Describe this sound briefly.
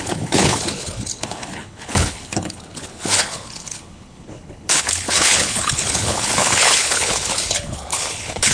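Freezing-rain ice crust around a car door being broken up: repeated cracking and crunching with brittle chunks clinking together, mixed with stretches of scraping.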